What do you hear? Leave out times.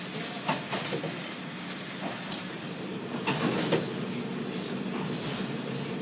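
Kominato Railway KiHa 200 diesel railcar heard from inside the cab: a steady low engine and running drone, with a few sharp clacks and knocks from the wheels over the track.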